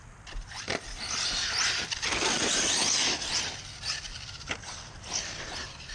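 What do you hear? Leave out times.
Brushless motor of a 6S Arrma RC basher truck whining up and down in three main bursts of throttle, with dirt crunching and rattling under the tyres between them.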